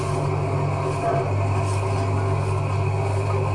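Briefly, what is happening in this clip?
Commercial spiral dough mixer running with a steady low hum as its hook kneads a large batch of bread dough.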